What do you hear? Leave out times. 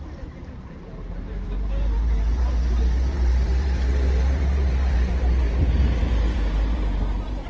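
Busy street sounds: a tour bus's engine running at idle and people talking nearby.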